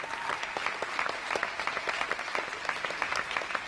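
Large audience applauding in a big sports hall, a dense, steady clatter of many hands clapping at once.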